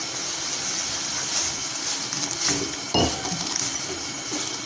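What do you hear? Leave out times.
Green tea leaves and baking soda boiling hard in a steel pot with a steady bubbling hiss, while a steel ladle scoops the brew up and pours it back in with splashing.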